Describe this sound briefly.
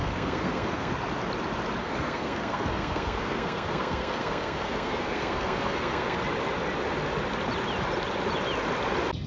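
Shallow river running fast over gravel, a steady hiss of water.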